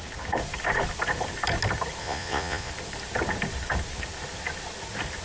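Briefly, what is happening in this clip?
Choppy water slapping and lapping against the hull of an Ocean Kayak Trident 13 sit-on-top fishing kayak, with irregular clicks and knocks from the paddle and gear.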